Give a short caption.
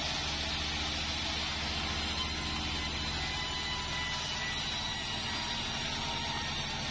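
Band sawmill running steadily while sawing joar wood into beams: a constant, unbroken machine drone.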